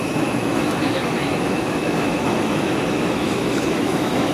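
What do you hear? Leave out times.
Bombardier R142 New York City subway car heard from inside while running along the track.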